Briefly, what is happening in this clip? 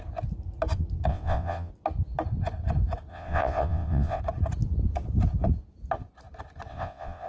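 Chef's knife chopping fresh herbs on a wooden cutting board.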